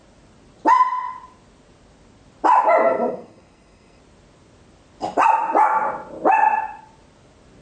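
A papillon, a tiny toy-breed dog, barking loud and high-pitched: single barks about a second in and near three seconds, then a quick string of about four barks.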